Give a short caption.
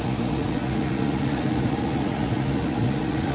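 Steady low machine hum.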